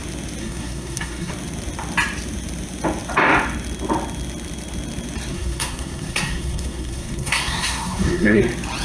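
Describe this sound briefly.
Scattered clicks and knocks of hair clippers and attachments being handled on a hard counter.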